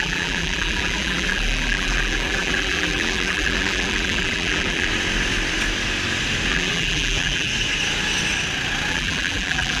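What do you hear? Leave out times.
Go-kart engine running hard, its pitch rising and falling again and again as the kart accelerates and lifts off through the corners, over a steady rushing noise.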